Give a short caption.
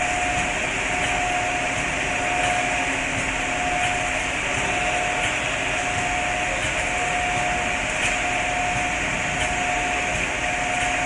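PCB assembly machinery running.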